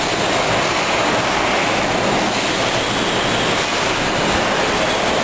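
Super typhoon winds and driving rain blowing hard: a steady, dense rush of noise that does not let up.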